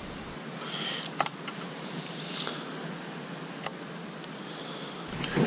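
Dry brush and twigs rustling against the camera operator, with a few sharp snaps and a louder rustle near the end, over a steady outdoor hiss.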